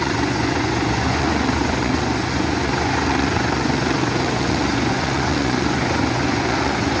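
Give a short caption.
Helicopter on a helipad with its turbines running and rotors turning at ground idle: a steady, unchanging engine and rotor drone.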